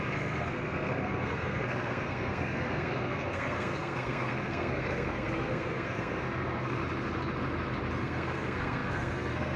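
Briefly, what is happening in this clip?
Fire truck engine running steadily close by, a low even hum that does not change.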